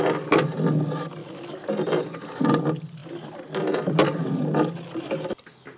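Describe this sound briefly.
A long-handled ladle stirring thick haleem mash in a large metal degh.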